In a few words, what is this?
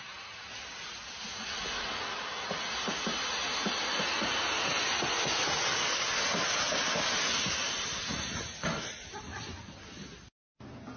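leaves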